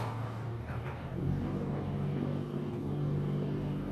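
The engine of a ride-through cave tour tram runs steadily, its pitch stepping up about a second in as it pulls ahead. There is one sharp click near the start.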